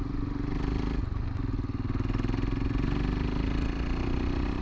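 Royal Enfield Himalayan's single-cylinder engine running steadily at low road speed, with wind and road noise.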